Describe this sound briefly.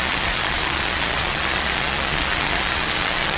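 Steady wash of traffic noise from buses, cars and motorbikes wading through a flooded street.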